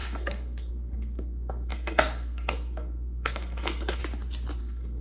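Drinking from a plastic water bottle: irregular gulps and short crackles of the thin plastic, the sharpest about halfway through, over a low steady hum.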